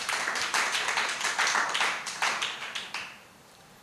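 Applause: a burst of hands clapping in appreciation of a just-recited couplet, dying away a little after three seconds in.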